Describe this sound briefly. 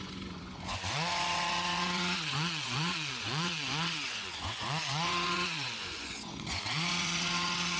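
Stihl FS85 two-stroke trimmer engine driving a hedge trimmer attachment through shrubs, its throttle opened and eased off over and over.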